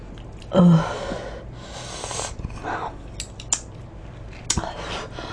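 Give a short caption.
A person breathing loudly, close to the microphone, in several short breaths while chewing a mouthful of food.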